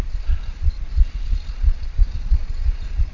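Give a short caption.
Wind buffeting an action camera's microphone on a moving bicycle.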